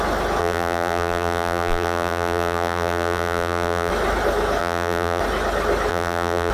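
Steady motor hum with one held tone, even and unbroken.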